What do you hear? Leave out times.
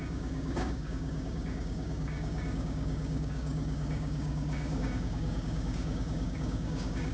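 Harley-Davidson Street Glide's 114-cubic-inch V-twin idling steadily.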